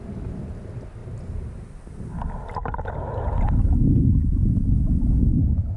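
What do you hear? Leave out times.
Heavy, irregular low rumbling buffeting on an action camera's microphone during a sea swim.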